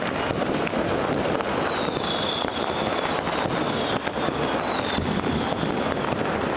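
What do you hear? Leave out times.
New Year's Eve fireworks and firecrackers going off all around without a break, a dense, steady crackling and banging from many sources near and far.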